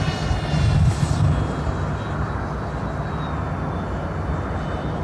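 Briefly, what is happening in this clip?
Whine of an RC FlyFly Mirage electric ducted-fan jet fading away after a fast pass.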